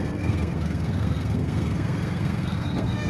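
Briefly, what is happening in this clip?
Street traffic heard from a moving vehicle: steady engine and road rumble.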